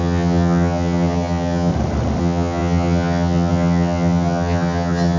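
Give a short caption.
Cessna 150's piston engine at climb power, heard from the ground as a steady, even drone as the plane lifts off and climbs out after a touch-and-go.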